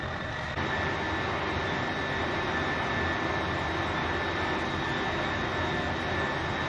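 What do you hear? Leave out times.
Steady machine drone with a rushing noise and two faint high whining tones.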